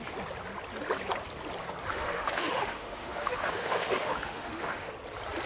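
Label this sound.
water lapping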